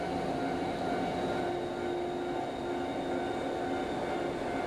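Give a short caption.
Shinano Railway 115-series electric train pulling through the station close by.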